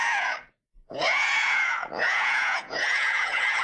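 Recorded dinosaur roars and growls from a sound-making toy dinosaur. One roar cuts off abruptly about half a second in, and after a short gap a longer run of roars and growls starts about a second in, with brief dips between them.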